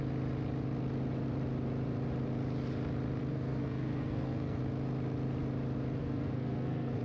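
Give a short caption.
Cruiser motorcycle engine running steadily at highway speed, mixed with wind and road noise.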